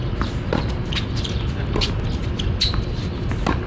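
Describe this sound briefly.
Tennis rally on a hard court: sharp knocks of racket strings hitting the ball and the ball bouncing.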